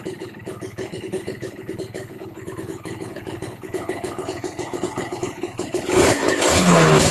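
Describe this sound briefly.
Kawasaki Ninja RR two-stroke single running through its stock, un-debaffled exhaust.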